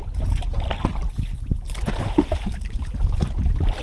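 Water sloshing and splashing at the boat's side, with short irregular splashes throughout over a low wind rumble on the microphone.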